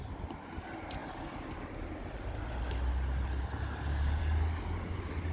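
Street traffic: a car passing on the road, swelling about halfway through, with wind buffeting the microphone in a low uneven rumble.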